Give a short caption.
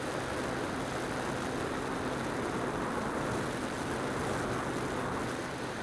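Propeller aircraft engine running steadily, heard from on board with the rush of air.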